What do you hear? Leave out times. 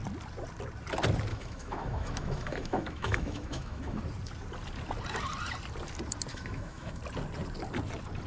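Wind on the microphone and sea noise around a small fishing boat.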